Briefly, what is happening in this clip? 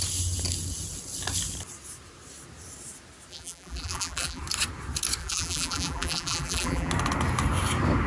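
Foil seal peeled off a small plastic cup of red jelly mix with a light crinkly hiss. After a short pause, a plastic spoon scrapes and clicks rapidly against the plastic cup as it scoops out the jelly.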